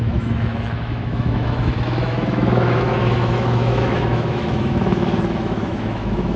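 Super Puma/Cougar helicopter flying a display at full power, its rotor chopping fast and steadily over a low turbine drone. The tone shifts about two and a half seconds in.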